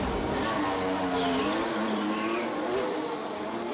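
A 2021 Formula One car's 1.6-litre turbocharged V6 hybrid engine running at low speed, its note rising and falling gently, with a high whine dropping in pitch about halfway through.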